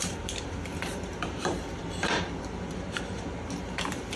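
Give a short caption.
Thin laser-cut wood pieces being handled on a wooden board: light scraping and rustling.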